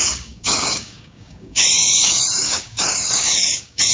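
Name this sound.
spray can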